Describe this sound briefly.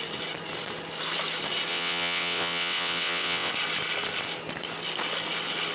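Hand chain hoist being pulled hand over hand, its chain rattling and clinking with a steady run of small clicks as it lifts a heavy spot welding gun.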